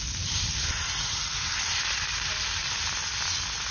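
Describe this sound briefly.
Butter sizzling in a cast-iron skillet over a campfire.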